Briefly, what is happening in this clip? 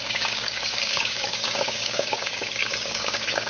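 Boiled, pressed plantain slice deep-frying in hot oil in an electric deep fryer's wire basket: a dense, steady crackling sizzle of bubbling oil.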